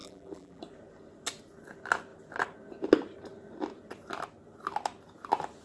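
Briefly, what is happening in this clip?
A person biting and chewing hard, brittle white sticks close to the microphone.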